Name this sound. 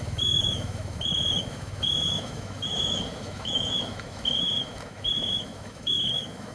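whistle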